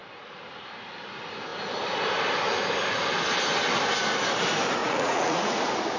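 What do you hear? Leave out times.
An airliner on final approach to land passes low overhead.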